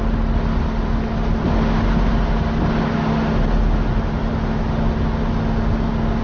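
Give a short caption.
Car running at idle.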